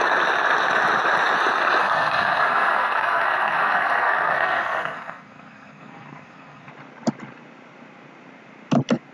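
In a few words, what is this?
applause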